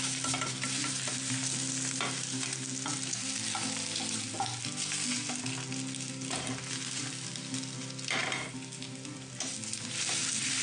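An egg omelette sizzling in a lightly oiled frying pan, with a spatula scraping and tapping against the pan every couple of seconds as the omelette is lifted.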